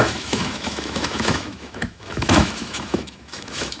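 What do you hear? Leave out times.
A cardboard shoe box and its paper being handled: crinkling and rustling, broken by a few sharp knocks.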